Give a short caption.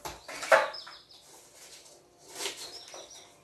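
Oracle cards handled on a wooden tabletop: gathered up, shuffled and laid down in turn, a string of irregular soft clicks, slaps and sliding rustles.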